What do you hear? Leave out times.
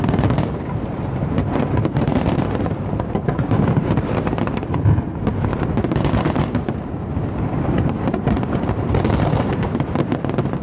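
Fireworks display: many shells bursting in quick, near-continuous succession, bang after bang with no let-up.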